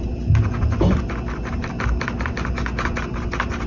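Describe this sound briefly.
Plastic water bottle crackling and clicking as it is held and pressed with a paintbrush.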